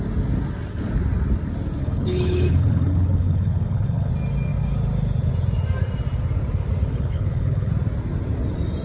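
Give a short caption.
Wind rumble on the microphone and traffic noise from a two-wheeler riding through city traffic, with a few sharp knocks and occasional short horn toots from the surrounding vehicles.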